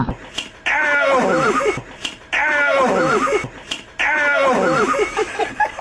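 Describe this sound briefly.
A person gives three long, loud cries in a row, each falling in pitch. A few sharp clicks come just before the first cry.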